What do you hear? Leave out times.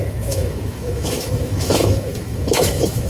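Irregular sharp snaps and clicks of twigs and branches being cut with loppers and broken among dry brush.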